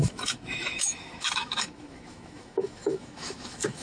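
Scattered clicks, knocks and rubbing of a car's rear seat parts being handled and worked at by hand, with a short cluster of clicks in the middle and two brief voice sounds near the end.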